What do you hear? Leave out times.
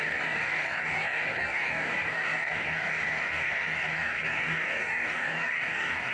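Kubota DC60 rice combine harvesters running while cutting rice: a steady diesel engine drone with a strong high hum over it. The sound grows gradually fainter as the nearer machine moves away.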